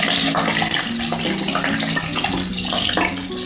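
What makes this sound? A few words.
frying onions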